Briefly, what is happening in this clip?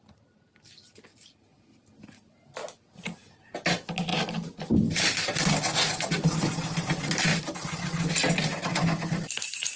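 Small stiff brush scrubbing a grimy metal gun part in a wet steel tray, with light clinks of metal against the tray. A few faint clicks first.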